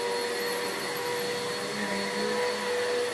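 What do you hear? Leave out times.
Bissell 6583 upright vacuum cleaner running on carpet, its motor whine holding a steady pitch.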